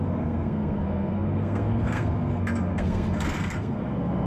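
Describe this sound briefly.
A Solaris Urbino 12 III city bus heard from inside the cabin. Its DAF PR183 S1 diesel and ZF 6HP-504 six-speed automatic gearbox run under way, and the uploader calls the gearbox wrecked.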